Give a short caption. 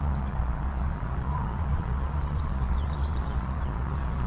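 Outdoor ambience: a steady low rumble.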